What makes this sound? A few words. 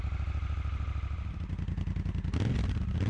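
motorcycle exhaust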